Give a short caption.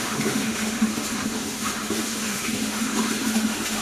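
Water running and splashing steadily in a plastic basin as a young monkey is bathed in it by hand, with a few light knocks and splashes.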